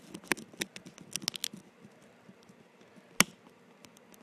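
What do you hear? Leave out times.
Handling noise.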